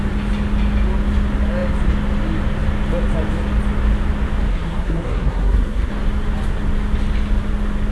Viaduktstrasse, Zürich, Schweiz - Letten-Viadukt
Walking and pause and listening on a cold and sunny day in December on this beautiful pathway next to the railway tracks, Letten-Viadukt in Zürich 2009.